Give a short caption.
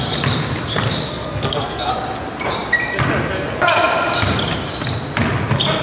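Live basketball game sound in a gym: a basketball dribbled and bouncing on the hardwood floor in repeated short thuds, mixed with players' indistinct voices and shouts, echoing in the large hall.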